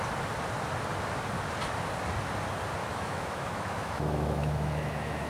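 Steady, low-level background noise, joined about four seconds in by a low, steady hum.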